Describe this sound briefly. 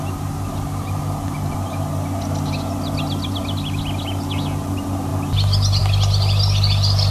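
Small birds singing in short, rapid chirping trills, several times, over a steady low hum.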